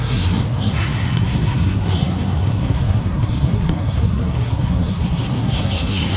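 Small birds chirping in short, falling notes, several times, over a steady low background rumble.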